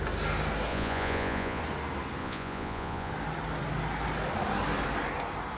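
Steady low mechanical drone of a motor or engine running, with a sharp knock at the very end.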